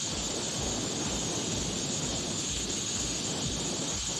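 Angle grinder with a flap disc grinding the rusty metal of a bench vise jaw, running steadily under load with a continuous grinding hiss.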